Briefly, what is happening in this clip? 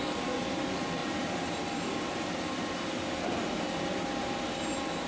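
Heavy-duty metal-turning lathe running: a steady machine hum with several faint steady whining tones from its drive.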